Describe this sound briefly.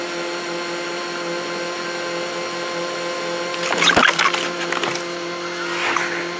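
Steady hum inside a stationary car.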